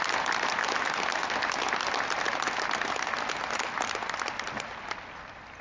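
Large crowd applauding, the clapping fading away steadily and dying out just before speech resumes.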